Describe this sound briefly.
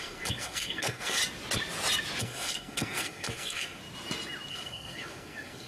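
Metal digging blade chopping repeatedly into dry, sandy soil.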